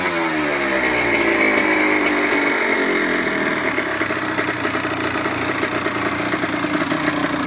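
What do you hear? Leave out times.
2002 Kawasaki KX85's two-stroke single-cylinder engine idling while it warms up from a cold start.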